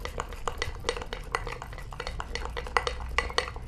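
A spoon stirring a thick homemade banana scrub paste in a small glass bowl, the spoon tapping and scraping against the glass in quick, irregular clicks.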